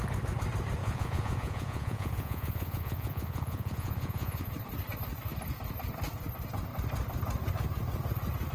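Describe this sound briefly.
Diesel engine of a công nông dump truck running steadily as it drives loaded with soil.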